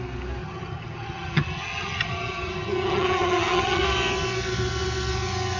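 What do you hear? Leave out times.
A quadcopter drone's propellers whining steadily while it hovers low.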